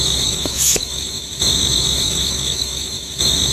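Small electric motor of a miniature homemade chaff cutter running with a steady high whine over a low hum, with a short scrape about half a second in.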